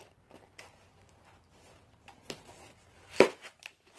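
Packaging being handled and opened around a sealed mug: scattered small clicks and crackles, with one sharp knock about three and a half seconds in and a couple of lighter ticks just after.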